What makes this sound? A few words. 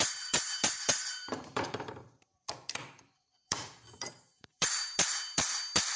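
hammer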